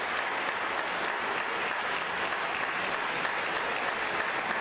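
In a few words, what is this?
applause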